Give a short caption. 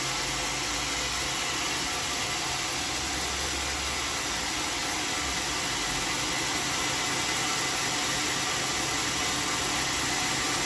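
Homemade band sawmill running and sawing through a teak log, a steady hissing, squealing mechanical noise.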